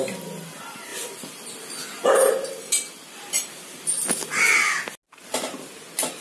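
Two animal calls: a loud, short one about two and a half seconds in and a second one around four and a half seconds in, with a few light clicks between them.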